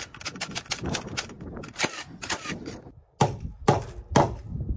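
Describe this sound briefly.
A run of sharp knocks and clatter of framing lumber being handled and fastened on roof trusses.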